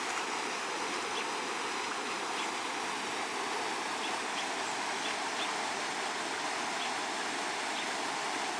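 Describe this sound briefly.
Water pouring steadily out of a concrete dam outlet and churning into the pool below: a constant, unbroken rush.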